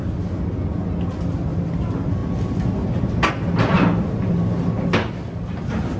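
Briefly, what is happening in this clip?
Ferry engine running with a steady low rumble and hum.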